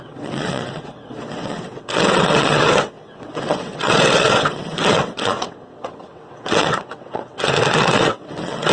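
Industrial straight-stitch sewing machine stitching in several short runs of about a second each, stopping and starting between them as a bag seam is fed around under the foot.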